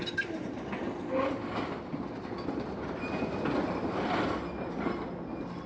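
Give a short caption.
SEPTA Kawasaki K-car streetcar pulling out with a steady low hum.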